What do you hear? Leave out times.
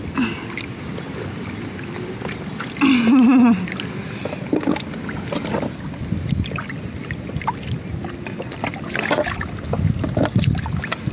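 Hands sloshing and splashing in shallow muddy water and mud while fish are groped for, with scattered small splashes and clicks.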